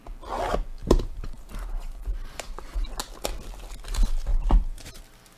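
Plastic wrap on a sealed trading-card box being torn and crinkled, with scattered light clicks and taps as the cardboard box is handled.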